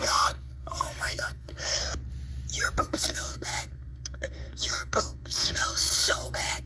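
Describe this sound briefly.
A person's voice making breathy, whispery and wailing noises in short bursts.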